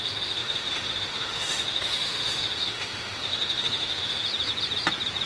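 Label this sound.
insect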